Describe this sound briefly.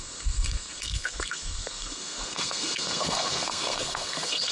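Uneven low thumps and rumble of hands handling the rod and a small sunfish while it is unhooked.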